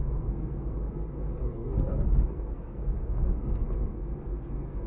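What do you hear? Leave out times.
Car cabin noise of a car driving on a city street: a steady low rumble of engine and tyres.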